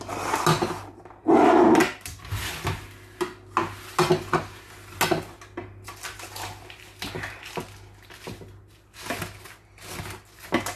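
Ready-rolled pizza dough on its baking paper being unrolled and smoothed onto a metal baking tray: paper rustling, with scattered clicks and knocks against the tray and a louder rustling burst about one and a half seconds in.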